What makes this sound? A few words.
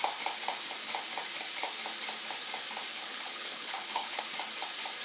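mug stirring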